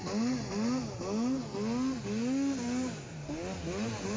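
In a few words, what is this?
snowmobile engine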